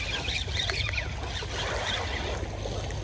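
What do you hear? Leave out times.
Small waves washing on a sandy shore, with wind rumbling on the microphone.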